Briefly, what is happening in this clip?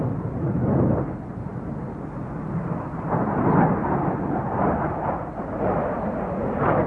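Jet noise from an SR-71 Blackbird in flight.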